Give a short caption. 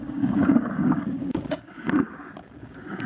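Water sloshing and gurgling around a hand-held action camera during an ocean swim, the sound surging unevenly as the camera moves through and under the surface with the swimming strokes.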